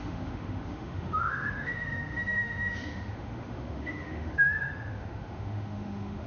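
A person whistling a short phrase: a note sliding up into a long held tone, then a shorter note that steps down.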